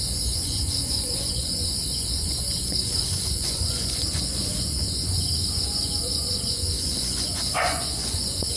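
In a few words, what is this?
insects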